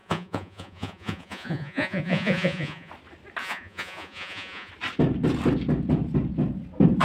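Metal notched trowel clicking and scraping against a wall while spreading tile adhesive, in a quick run of short sharp strokes, with indistinct voices mixed in and growing louder in the second half.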